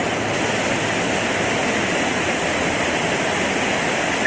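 Lincoln Center's Revson Fountain: many jets of water splashing back into the pool, making a steady rush of noise.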